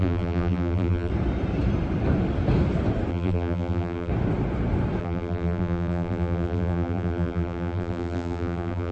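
PATH PA-5 subway train running steadily at low speed along the station platform, heard from inside the car: a continuous low rumble of wheels and motors on the rails.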